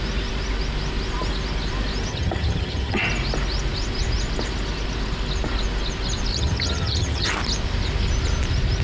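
Outdoor ambience: birds chirping in many quick, high calls over a steady low rumble. One brief swish comes about seven and a half seconds in.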